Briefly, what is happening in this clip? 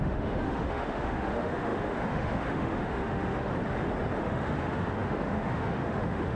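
Rushing air over a body-mounted camera's microphone during a base jump flight: a steady, loud wind roar throughout.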